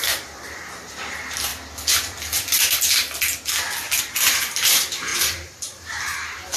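A plastic seasoning sachet crinkling and crackling in the hands as it is handled and torn open, with soft wet mouth sounds as the seasoning is tasted straight from the sachet.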